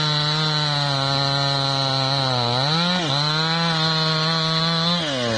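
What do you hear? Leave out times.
New West 628 two-stroke chainsaw sawing through lamtoro (leucaena) logs, revving high under load.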